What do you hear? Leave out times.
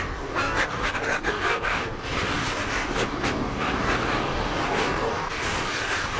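Motorcycle engine running under the rider, mixed with rough road noise as the bike rides slowly over a broken, muddy dirt track.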